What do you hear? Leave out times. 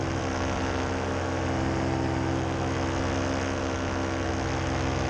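Paramotor engine and propeller running steadily in flight.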